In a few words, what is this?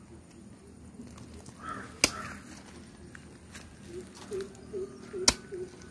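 hoe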